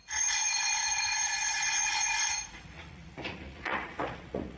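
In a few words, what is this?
telephone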